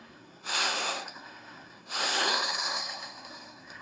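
A man blowing hard twice into a small air tube in the handle axle of a wooden puzzle box: a short puff about half a second in, then a longer blow from about two seconds in that tails off. The breath spins the box's internal fan, which turns a threaded rod and drives the latch plunger to the locked position.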